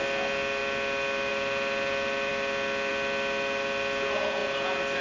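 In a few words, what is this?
hydraulic pump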